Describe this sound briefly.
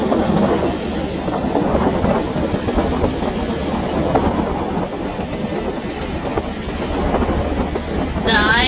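Riding noise from a moving motorbike: engine and road rumble mixed with wind on the microphone, uneven throughout.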